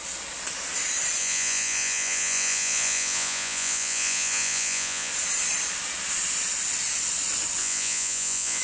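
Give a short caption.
Oxy-fuel gas cutting torch hissing steadily on its preheat flame, with a few light clicks.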